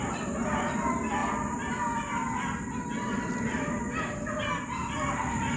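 A pack of rabbit beagles baying in full cry, many overlapping voices calling again and again as they run a jumped rabbit's track.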